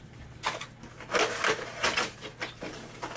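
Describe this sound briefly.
Hands handling trading-card boxes and packaging: intermittent rustling, light taps and clicks.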